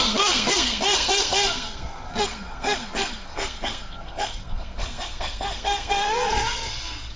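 Novarossi nitro engine of a 1/8-scale RC buggy revving in quick throttle blips, its pitch jumping up and then sliding down as the throttle is released, several times a second early on. Near the end it holds one longer, higher rev.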